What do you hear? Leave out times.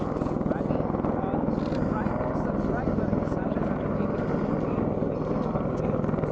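Helicopter flying, a steady, loud rotor and engine noise.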